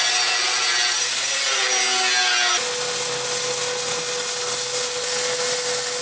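Angle grinder grinding down a weld lip on a steel smoker end cap, a whining grind with several steady tones that sag slightly near the end of the grinding. About two and a half seconds in it cuts abruptly to wire-feed welding on the steel, a steady hiss with one constant hum.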